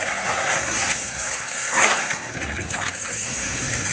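Choppy waves slapping and splashing against a small wooden outrigger boat's hull and outrigger float, with wind buffeting the microphone; a bigger splash comes about two seconds in.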